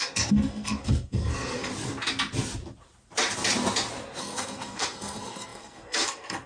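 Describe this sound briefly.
Handling noise from a length of planed 2x1 timber being lifted and pressed up against the ceiling: irregular knocks, scrapes and rustling.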